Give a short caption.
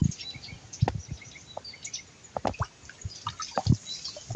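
A dog's paws splashing in shallow creek water as it wades, a dozen or so separate short splashes. Small birds chirp faintly and high throughout.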